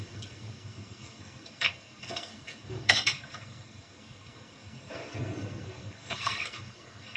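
A few faint clicks and knocks, the loudest about three seconds in, over a low steady hum.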